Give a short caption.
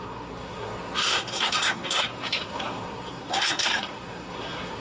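Mud and clumps of crop stubble dumped from a JCB 3DX backhoe bucket into a metal tractor trolley: two spells of clattering, scraping impacts.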